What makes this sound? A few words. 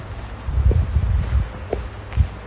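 footsteps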